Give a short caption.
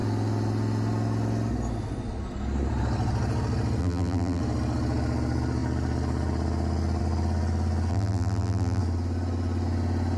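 6.2-litre turbo-diesel V8 of a squarebody K20 pickup running under way, heard from inside the cab. Its note changes pitch and dips several times.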